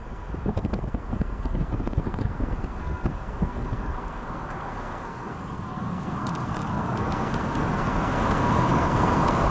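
Car driving: steady road and wind noise with a low rumble and small knocks, growing louder near the end.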